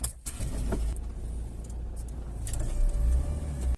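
A car running, heard from inside the cabin: a steady deep rumble of engine and road noise with several sharp knocks and rattles.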